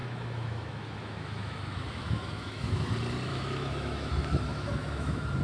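A vehicle engine running with a steady low hum, over general urban background noise.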